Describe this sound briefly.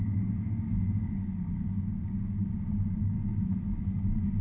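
A car's engine and tyre noise heard from inside the cabin while driving a winding road.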